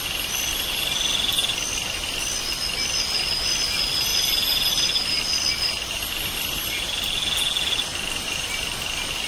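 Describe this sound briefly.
Night insects stridulating.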